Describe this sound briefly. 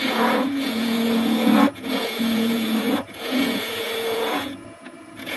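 A hollowing tool cuts inside a stone pine vase spinning on a wood lathe. It makes a rough, rasping scrape of the cut over a low hum, and the sound breaks off briefly several times as the tool is eased off.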